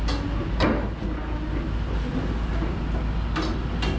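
Hyundai R300LC crawler excavator's diesel engine running with a steady deep rumble as the machine works its way onto a lowboy trailer, with a few sharp knocks during the movement.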